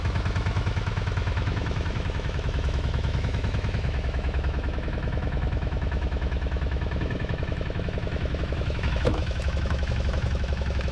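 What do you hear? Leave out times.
A fishing boat's engine idling, a steady, rapid, even pulsing.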